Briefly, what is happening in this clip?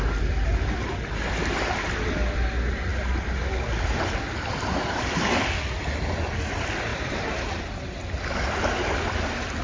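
Seaside ambience: waves washing on the shore.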